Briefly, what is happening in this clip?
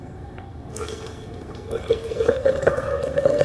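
Hot water poured from an electric kettle into a glass French press of coffee grounds: a steady splashing fill that rises a little in pitch as the press fills.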